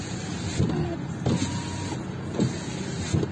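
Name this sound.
power window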